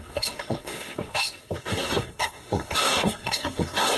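Manual marine toilet pump being worked with quick strokes, about three a second, squeaking on several strokes. The squeak is the sign of a dry pump mechanism, which the owners cure by pumping a little olive oil through the system.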